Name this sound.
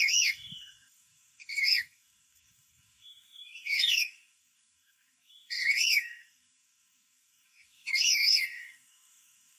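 parrot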